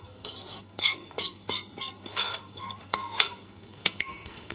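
A metal spoon scraping diced fried filling out of a frying pan into a glass bowl: a run of irregular scrapes and clinks against the pan and bowl.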